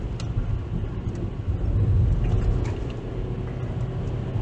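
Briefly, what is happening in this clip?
Inside the cabin of a Mazda 3 with the 1.6 MZR four-cylinder engine, engine and road noise make a steady low rumble as the car is driven at speed.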